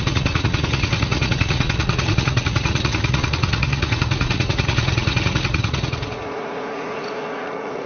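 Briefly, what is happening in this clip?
Air-powered rock drill boring into bedrock: rapid, loud hammering mixed with the rush of air blowing dust out of the hole.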